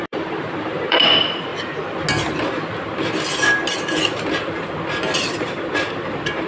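A stainless steel perforated ladle clinking and scraping against an iron kadai as cooked greens and dal are stirred. There is one sharp metal clink about half a second in, then repeated lighter clinks and scrapes.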